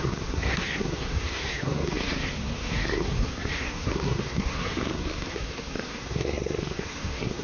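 A domestic cat purring softly and steadily close up, the purr swelling and easing in a regular rhythm with its breathing while it is stroked and brushed.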